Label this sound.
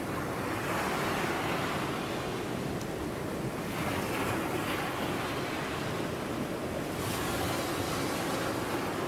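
sea waves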